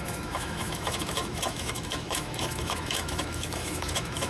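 Light, irregular clicks and taps of hand tools and small nuts being worked onto the studs on the back of a gauge cluster's printed circuit board.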